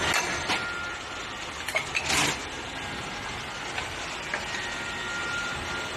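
Injection moulding machine running a cycle on a four-cavity oil-cap mould: a steady machine hum and whine, with sharp clicks and a short clatter about one and a half seconds in as the mould opens and closes.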